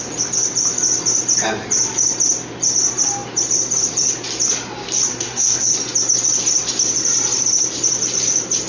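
Steady background insect chirping: a high, evenly pulsing trill like crickets, running without a break.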